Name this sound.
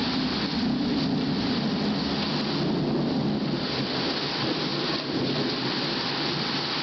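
thunder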